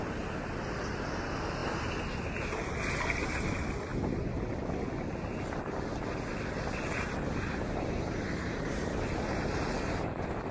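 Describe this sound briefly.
Ocean surf breaking and washing up a sandy beach: a steady rush of waves, with some wind on the microphone.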